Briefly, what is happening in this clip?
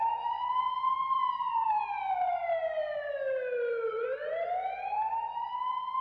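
A warning siren wailing.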